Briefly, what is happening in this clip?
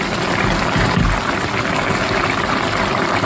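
Chicken curry bubbling at a simmer in a stainless pan while a wooden spoon stirs it.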